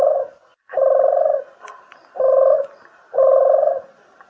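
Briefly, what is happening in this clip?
Collared doves (puter geni and deruk jawa) cooing.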